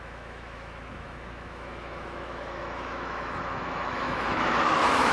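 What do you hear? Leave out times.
A car passing by on the road.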